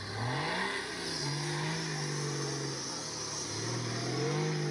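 Off-road buggy's engine revving up and held at high revs, dropping back briefly after about three seconds, then revving up again as the buggy crawls through swampy ground.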